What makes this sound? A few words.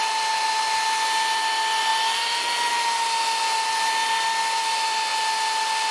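belt sander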